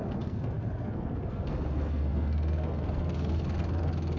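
Boat engine running over wind and water noise, its low steady hum coming up louder about two seconds in.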